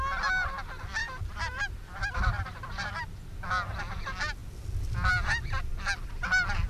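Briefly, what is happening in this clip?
A flock of Canada geese honking in flight, many overlapping honks throughout.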